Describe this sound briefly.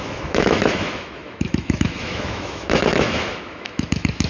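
Fireworks going off.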